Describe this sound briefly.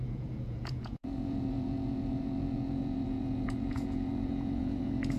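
Small ultrasonic cleaner bath running, giving off a steady electrical hum.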